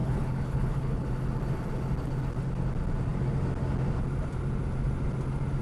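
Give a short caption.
Kenworth truck pulling a triple road train at steady highway speed: an even engine drone with tyre and road noise, unchanging throughout.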